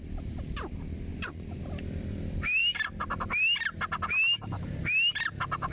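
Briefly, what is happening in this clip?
Grey francolin (teetar) calling.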